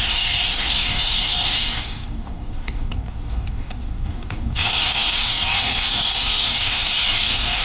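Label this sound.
electric screwdriver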